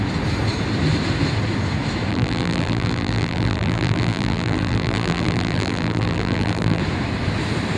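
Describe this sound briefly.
Two intermodal freight trains rolling past at once, one on the flyover and one on the level below: a steady rumble of freight car wheels on the rails.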